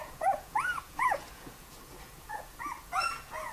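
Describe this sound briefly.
Several young puppies whimpering and yipping: many short high calls, each rising and falling in pitch, in quick runs with brief pauses.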